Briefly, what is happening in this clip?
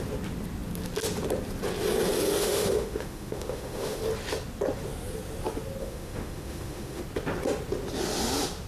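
Flat shoelace being pulled and threaded through the eyelets of a leather Nike Dunk High sneaker: soft rustling and scraping of lace on leather, with scattered sharp clicks.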